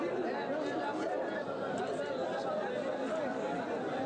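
Men's voices talking over one another at once, crowd chatter with no single clear speaker.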